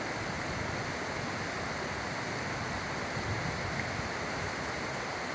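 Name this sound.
stream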